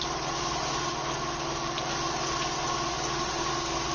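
Kalojam dough balls deep-frying in oil in a metal pan, a soft frying sound under a steady mechanical hum. A single sharp knock near the end.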